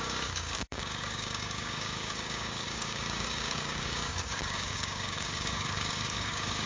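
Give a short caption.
Bajaj Pulsar NS200's single-cylinder engine and drive chain while riding.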